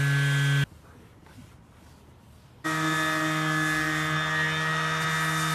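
Electric orbital sheet sander running against stained wood, a steady buzzing hum; it breaks off about half a second in and starts again around two and a half seconds in at a slightly higher pitch. Light sanding between coats of stain on wooden cabinet doors and drawers.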